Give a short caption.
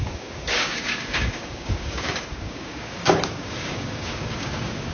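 Irregular scraping and rubbing as wet mortar is packed in around a steel I-beam lintel set in a stone wall, in bursts over a steady background hiss.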